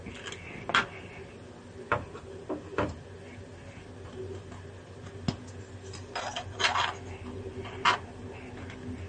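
3D-printed plastic parts clicking and knocking against each other as they are handled and fitted together: one sharp click about half a second in, then scattered lighter clicks and a short rattling cluster around six and a half seconds in, over a faint steady hum.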